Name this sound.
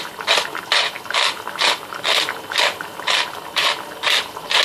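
pepper mill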